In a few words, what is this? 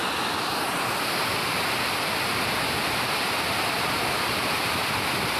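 waterfall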